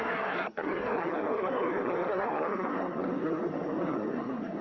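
Atomic bomb detonation on a 1950s film soundtrack: after a brief cut-out under a second in, a loud, steady rumbling blast noise with no distinct tones.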